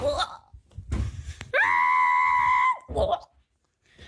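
A high-pitched scream held at one steady pitch for just over a second, starting about two seconds in, with short vocal sounds just before and after it.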